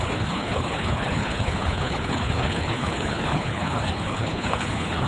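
Steady, even hiss of a lecture-room recording's background noise, with no distinct events and no speech.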